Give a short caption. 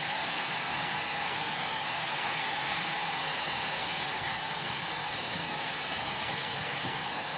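Jet engines running steadily: a dense rush with a high, unchanging turbine whine.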